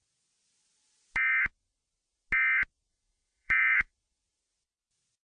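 Three short, identical bursts of Emergency Alert System data tones, about a second and a quarter apart: the end-of-message code that closes an EAS alert.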